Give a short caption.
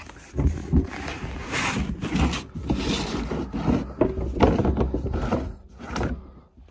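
Hands wrenching at the tight screw-on lid of a wide-mouth plastic barrel: plastic scraping and creaking in a run of irregular rough strokes.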